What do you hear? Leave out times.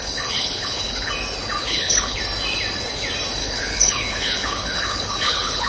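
Birds chirping and calling over a steady high insect trill.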